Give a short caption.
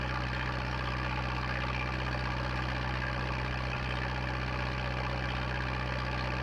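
Zetor 7011's 3.6-litre four-cylinder diesel engine running steadily as the tractor drives.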